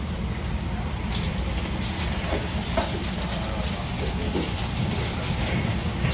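MARTA CQ311 rapid-transit railcar running at speed between stations, heard from inside the car: a steady low rumble of wheels on the rails, with a few faint clicks.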